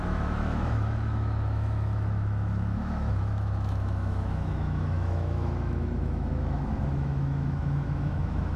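Honda Transalp 750's 755 cc parallel-twin engine running at steady, fairly low revs while riding, with a few small shifts in engine pitch, under wind and road noise on a helmet microphone.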